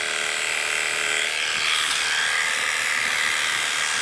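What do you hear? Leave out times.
Electric dog-grooming clipper with a wide #7 blade running in a steady hum as it cuts the cheek and neck coat of an American cocker spaniel.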